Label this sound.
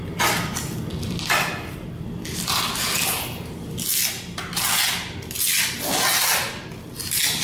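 grout scraper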